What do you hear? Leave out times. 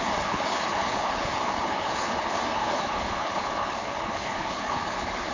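Tractor engine and an Accord pneumatic seed drill running steadily while drilling: a continuous droning hum that fades slightly as the rig moves along.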